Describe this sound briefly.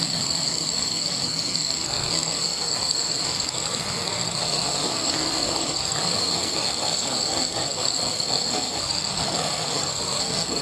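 Angle grinder running steadily, its disc grinding the edge of steel angle iron to prep an edge joint for welding: a continuous high whine over a grinding hiss.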